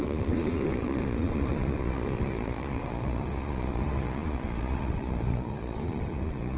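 Steady rumble of a slow freight train's cars rolling past, mixed with wind buffeting the microphone.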